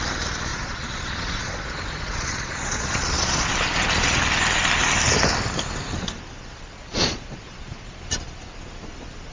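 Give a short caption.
Steak sizzling over a wood campfire.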